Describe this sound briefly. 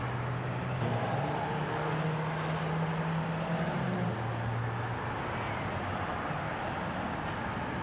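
Road traffic noise with a vehicle engine running close by.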